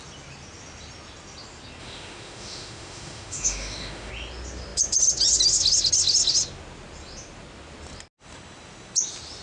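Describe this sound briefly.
Male olive-backed sunbird singing.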